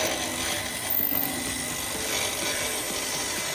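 Round dowel milling machine's motor-driven rotary cutter head shaving a thin wooden stick into a round dowel as it is fed through. It makes a steady cutting noise, with louder bursts at the start and about half a second in.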